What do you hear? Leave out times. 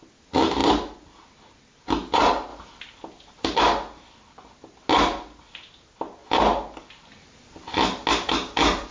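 Chisel cutting black walnut against a 45-degree guide block: soft paring scrapes first.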